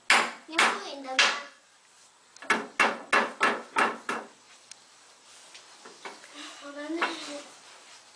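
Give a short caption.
Hammer blows on the unfinished pine slats of a wooden bunk-bed frame, struck in runs.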